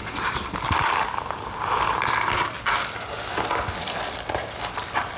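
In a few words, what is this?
zipper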